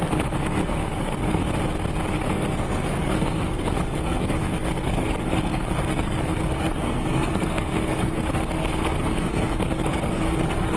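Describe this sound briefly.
Peugeot RCZ R's 1.6-litre turbocharged four-cylinder engine pulling at full throttle in a high gear near top speed, its note rising slowly and steadily as the car accelerates, heard from inside the cabin under heavy wind and road noise.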